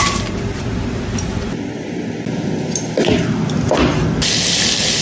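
Two sharp knife chops through cooked chicken breast onto a plastic cutting board, about three-quarters of a second apart, past the middle. Near the end a steady hiss of frying begins.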